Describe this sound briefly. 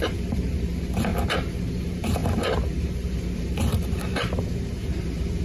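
Knife knocking against a plastic cutting board while slicing cucumber: about a dozen sharp single knocks at irregular intervals, over a steady low hum.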